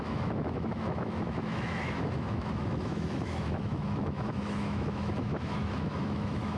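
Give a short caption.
Wind rushing over the microphone of a moving vehicle on the road, over a steady engine drone.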